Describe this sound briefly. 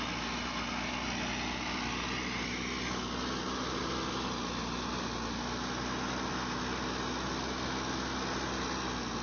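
JCB 3DX Super backhoe loader's diesel engine running steadily while the machine pushes and levels soil with its front bucket, the engine note wavering slightly with the load.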